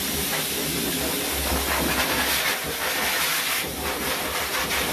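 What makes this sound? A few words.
pet dryer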